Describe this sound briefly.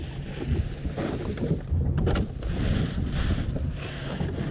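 Plastic bags rustling and drink bottles and cans clinking and knocking as a boat's fish box is rummaged through, with scattered sharp knocks, over a steady low rumble of wind and boat.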